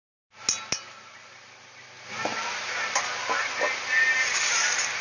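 Hot oil sizzling and frying in a steel pan, with clicks and clinks of a metal slotted spoon against the pan. After a brief dropout near the start come two sharp clicks, and the sizzle grows loud from about two seconds in.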